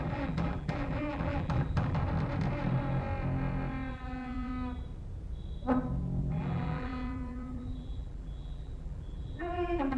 Mladinska, Maribor, Slovenia - late night creaky lullaby for cricket/15
cricket outside, exercising creaking with wooden doors inside